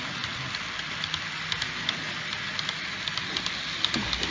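HO-scale model freight wagons rolling along the track: a steady rolling hiss with quick, irregular clicks of the metal wheels on the rails.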